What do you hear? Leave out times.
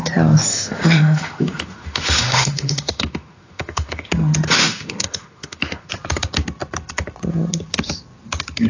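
Typing on a computer keyboard.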